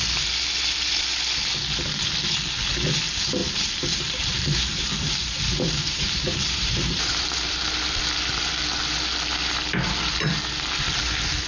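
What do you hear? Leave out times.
Food frying in a pan.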